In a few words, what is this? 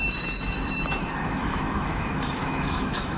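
whine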